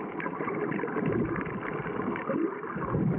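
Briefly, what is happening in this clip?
Muffled underwater ambience picked up by a submerged camera's microphone: a steady wash of water noise, dotted with faint crackles and clicks and a few low thumps.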